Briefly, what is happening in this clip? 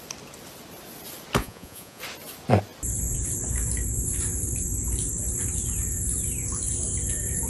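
Outdoor chorus of insects and birds.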